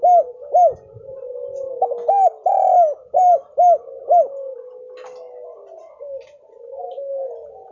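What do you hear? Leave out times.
Spotted dove cooing: repeated phrases of three to six short, quick, arched coos, with softer ongoing dove cooing underneath.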